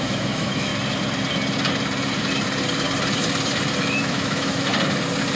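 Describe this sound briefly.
Deutz-Allis Gleaner L3 combine running under load while harvesting wheat: a steady engine and threshing drone.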